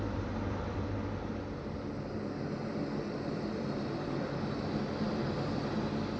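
Steady rumble and hum of a train running on the line, with a few low droning tones underneath.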